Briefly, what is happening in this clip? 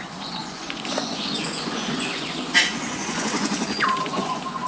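Tui calling in short phrases: a few clicks.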